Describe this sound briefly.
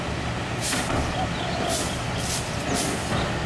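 Steady outdoor background noise with a few faint clicks and taps scattered through it.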